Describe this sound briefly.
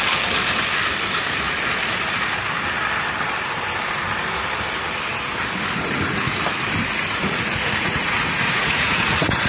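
Model train running on a layout.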